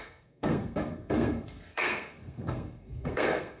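Hand claps and palm slaps on a school desk in an even rhythm, about six strokes roughly two-thirds of a second apart, each dying away quickly: the first step of a cup-rhythm pattern.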